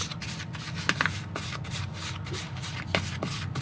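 Small plastic spoon stirring and scraping a dry, crumbly sugar-cookie mix in a small plastic mixing bowl: faint, quick, scratchy strokes, a few of them sharper. The mix is only just moistened with water and not yet clinging together.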